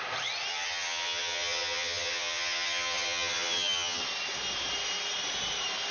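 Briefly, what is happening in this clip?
Power drywall sander running on dried joint compound, hooked up to a Ridgid shop-vac, the pad rubbing over the wall.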